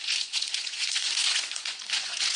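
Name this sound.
wrapping paper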